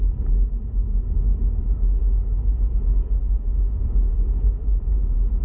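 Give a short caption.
Steady low rumble of a BMW 116i driving on a snow-covered road, heard from inside the cabin: tyre and engine noise, with a few faint ticks.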